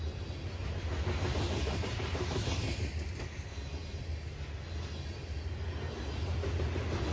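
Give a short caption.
Freight train cars rolling past close by.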